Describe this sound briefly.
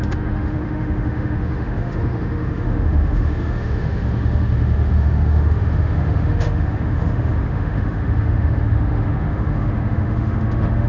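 Car driving at highway speed, heard from inside the cabin: a steady low rumble of engine and tyres on wet pavement, with a faint hum that slowly rises in pitch.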